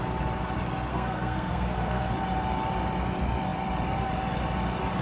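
Kubota tractor's diesel engine running steadily under load as it pulls a plow through hard, long-untilled ground, with a steady high whine over the deep engine hum.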